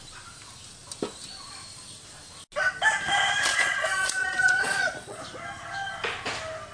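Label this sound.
rooster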